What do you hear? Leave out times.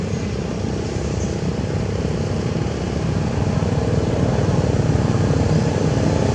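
A motor vehicle's engine running steadily and growing louder as it approaches.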